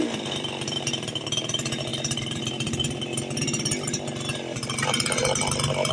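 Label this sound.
chainsaw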